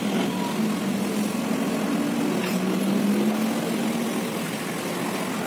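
Diesel engine of a Komatsu WA180 wheel loader running as the machine drives, a steady drone that rises a little in pitch around the middle.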